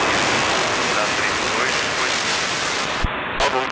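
Steady, fading roar of a departing Boeing 747 freighter's jet engines as it climbs away. Near the end, a click and then air traffic control radio speech cut in loudly.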